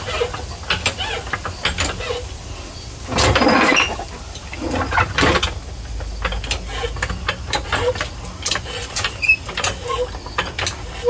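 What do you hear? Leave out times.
Light metallic clicks and knocks from a hydraulic floor jack being set under a car's subframe.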